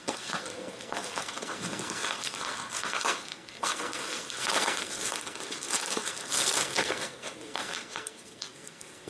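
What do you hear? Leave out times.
Yellow padded paper mailer being handled and opened by hand.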